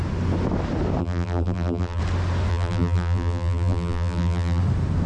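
Wind buffeting the action camera's microphone over a steady low rumble of road traffic.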